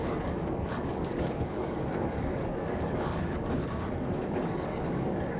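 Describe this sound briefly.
Heritage tram running along single track, heard from inside the car: a steady rumble of wheels on the rails with occasional clicks.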